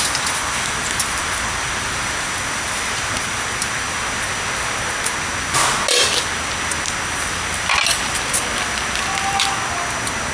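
A few short clinks and knocks from the cooking pan and its glass lid being handled as the solar oven is opened. The loudest comes about six seconds in with a brief ringing tail, and two lighter ones follow, over a steady faint background hiss.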